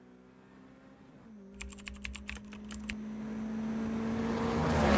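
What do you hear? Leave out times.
Racing car engine approaching and passing by.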